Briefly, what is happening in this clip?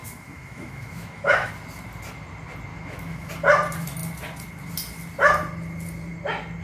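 Two dogs, a Phu Quoc ridgeback and a black dog, play-fighting.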